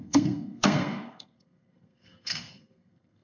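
Slide hammer used for glue-pull dent repair on a car's rear wheel arch: three sharp knocks of the sliding weight against its stop, roughly half a second apart, the last ringing longest.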